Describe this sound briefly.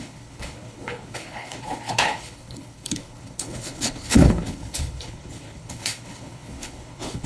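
Knife cutting through the hard rind of a large pumpkin on a cutting board: irregular knocks, cracks and scrapes.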